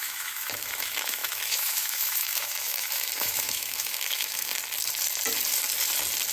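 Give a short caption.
Slices of luncheon loaf sizzling in hot grease in a nonstick frying pan, a steady hiss. A metal fork taps and scrapes against the pan a few times as the slices are flipped.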